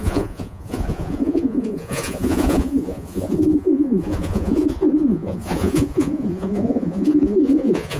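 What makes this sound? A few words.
pigeon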